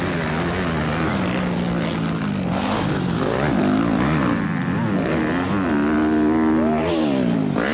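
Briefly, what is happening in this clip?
Motocross bike engines racing on a dirt track, their pitch rising and falling repeatedly as the riders rev up and back off.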